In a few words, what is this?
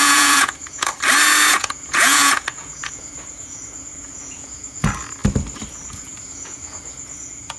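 cordless drill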